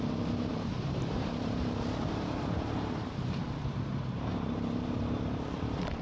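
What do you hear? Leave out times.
Motorcycle engine running under way, its note shifting up and down as the bike speeds up, over a steady hiss of tyres spraying water on a rain-soaked road.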